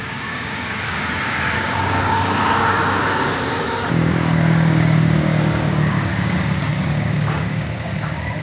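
Road traffic passing close. A vehicle's noise swells to a peak about two and a half seconds in, then changes abruptly to a steady, low engine hum that swells again and slowly fades as motor vehicles go by.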